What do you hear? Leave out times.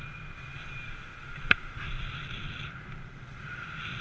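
Steady wind and road noise rushing over the microphone of a camera riding along a street.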